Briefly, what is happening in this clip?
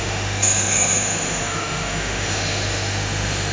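Metalworking factory floor: a steady low machine hum under a noisy bed, with two sharp metallic clinks that ring briefly.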